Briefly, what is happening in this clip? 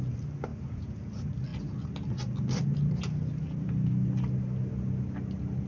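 A person chewing a mouthful of fried snack and yellow rice close to the microphone, with scattered short wet mouth clicks and smacks. A steady low hum runs underneath.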